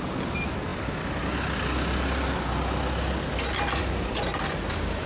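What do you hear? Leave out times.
Food vending machine dispensing a selection.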